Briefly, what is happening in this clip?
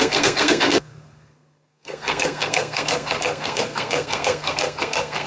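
Timberkits wooden dragon automaton running on its small electric motor and gear drive: the wooden linkages and gears clack in a rapid, even rhythm over a steady motor hum.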